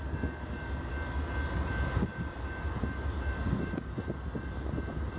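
Diesel locomotives running light, a low steady rumble, with a thin steady high tone over it and scattered knocks.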